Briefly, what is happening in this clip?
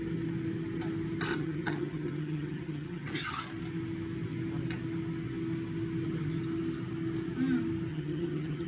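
A metal spatula and spoon clinking and scraping against a honeycomb-patterned wok as braised chicken pieces are stirred, in scattered sharp knocks. Underneath is a steady low hum.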